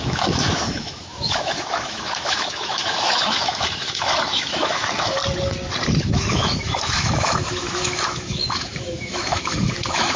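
Hands groping through shallow muddy water, making irregular small splashes and squelches.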